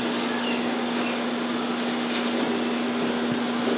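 Steady room hum: a constant low tone under an even hiss, with no distinct events.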